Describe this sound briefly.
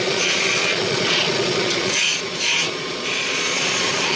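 Wood lathe spinning a wooden spindle while a hand-held turning chisel cuts it: a steady machine hum under a rough, continuous scraping of the cut.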